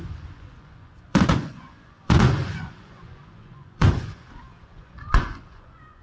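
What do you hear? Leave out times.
Aerial firework shells from a Chiarappa Fireworks display bursting overhead: about a dozen sharp booms, each with a short rolling echo. They are irregularly spaced, some in quick pairs.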